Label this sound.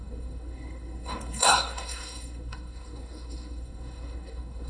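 spoon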